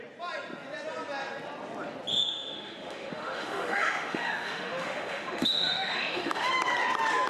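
Spectators shouting in a gymnasium during a wrestling match. A referee's whistle gives a short blast about two seconds in and another about five seconds in, the second with a sharp slap on the mat, the signal that the match has ended in a pin.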